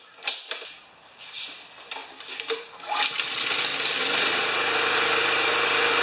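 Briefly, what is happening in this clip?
Honda engine of a Lawn-Boy push mower running steadily, now that its faulty carburetor has been replaced.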